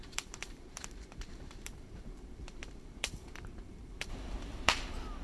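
Wood campfire crackling, with irregular sharp pops over a low steady hiss; one louder pop comes near the end.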